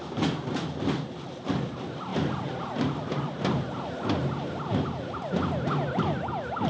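Steady drum beats about twice a second. From about four seconds in, a siren joins with a fast up-and-down yelp, then stops about a second before the end.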